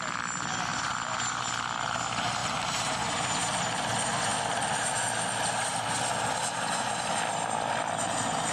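Mi-8 military transport helicopter flying low past, its main rotor and twin turboshaft engines making a steady, loud noise.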